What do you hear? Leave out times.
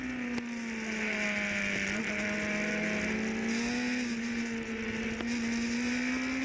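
Racing motorcycle engine at high revs, recorded by an onboard camera.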